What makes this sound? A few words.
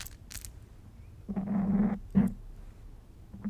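fingernails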